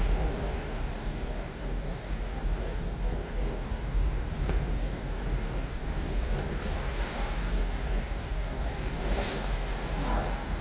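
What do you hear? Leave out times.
Car driving on city streets: a steady low rumble of road and engine noise.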